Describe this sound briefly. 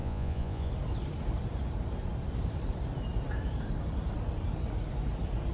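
Steady high insect hum outdoors, with a low rumble underneath and a few faint short chirps.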